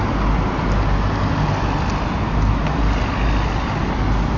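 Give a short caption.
Steady road-traffic noise from cars on a wide city avenue: an even hum with a strong low rumble.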